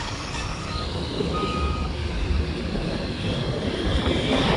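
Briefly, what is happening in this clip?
Heavy earthmoving machinery, a dump truck and a tracked excavator.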